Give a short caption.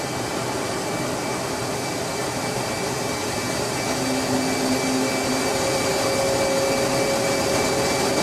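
Steady cockpit noise of a taxiing F/A-18 Hornet: an even rushing hiss of the jet engines and cockpit air, with thin steady high whines.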